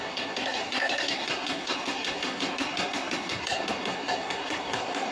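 Wire whisk stirring a liquid cleaner mixture in a ceramic bowl, its wires clicking against the bowl in quick, even strokes, several a second.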